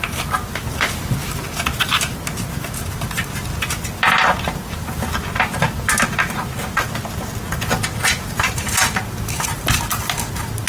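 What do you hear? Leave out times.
Scattered sharp metallic clicks and taps from steel bolts being picked up and started by hand into a 42RE transmission's oil pan and its reusable gasket.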